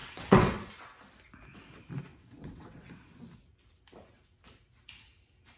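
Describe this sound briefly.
Shurtape foil duct tape being laid along a duct board seam and rubbed down, with irregular scraping and rubbing strokes of a squeegee and hand across the foil, which seals the heat-activated tape to the seam. The strokes come in clusters.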